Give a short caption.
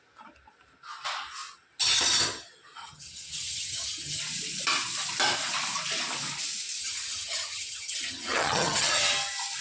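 Kitchen tap running into a sink while stainless-steel dishes are washed and rinsed.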